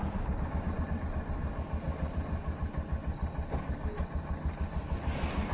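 KTM RC 200's single-cylinder engine running at low speed while riding, a low, even pulsing.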